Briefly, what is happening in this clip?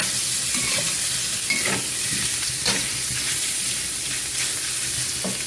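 Pork belly with ginger and garlic sizzling in oil in a steel wok, stirred with a metal spatula that scrapes and knocks against the pan.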